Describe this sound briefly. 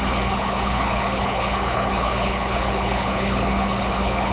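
The 5-inch muffin fan cooling a thermoelectric generator's heat sink, running on the generator's own output, and the 8,000 BTU gas burner heating the unit. Together they make a steady whir with a few faint hum tones in it.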